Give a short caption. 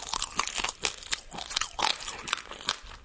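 Close-miked crunching and chewing of raw basmati rice grains.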